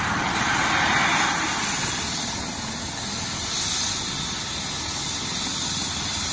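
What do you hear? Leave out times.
Airbus H135 P3 helicopter's twin Pratt & Whitney PW206B3 turboshaft engines and main rotor running up on the ground before take-off.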